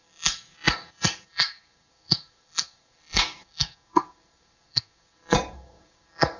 Sound effects > Human sounds and actions
Clap Yo Hands
Hand clap recording